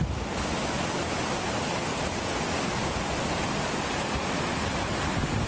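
Rocky mountain stream rushing over boulders: a loud, steady wash of white water.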